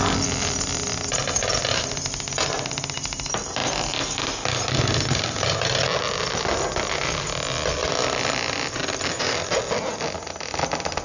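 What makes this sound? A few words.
percussion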